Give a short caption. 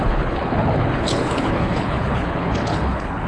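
Steady low rumble of road traffic crossing the bridge overhead, with a few faint ticks.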